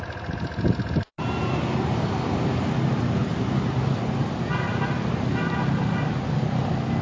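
Vehicle ride noise for about a second and a half, cut off abruptly. Then steady outdoor traffic and crowd noise, with short horn toots about four and a half and five and a half seconds in.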